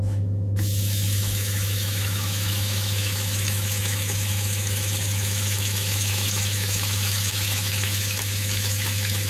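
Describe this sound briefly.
Raw bacon strips sizzling in hot fat in a nonstick frying pan.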